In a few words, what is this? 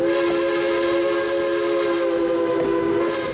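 steam whistle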